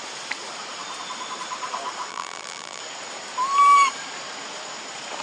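Young macaque giving one clear coo call about three and a half seconds in, lasting half a second and slightly arched in pitch. It is the call of an infant seeking its mother. Earlier, a quick rattling trill runs for a second or two over a steady forest hiss.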